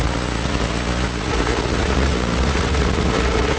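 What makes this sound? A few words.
quadcopter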